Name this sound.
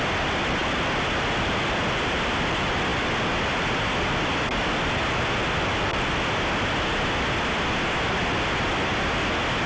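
radio static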